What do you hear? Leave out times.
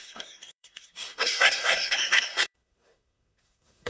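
A person laughing hard in quick rising-and-falling bursts, right after a loud thump as a cat leaps against a television.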